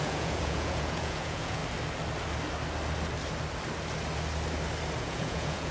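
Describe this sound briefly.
Steady hiss of light rain over the sea.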